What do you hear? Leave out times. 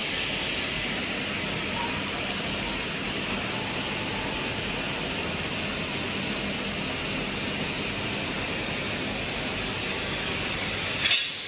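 Robot-mounted fiber laser cutting head cutting sheet metal: a steady hiss of assist gas jetting through the nozzle, over a faint low hum.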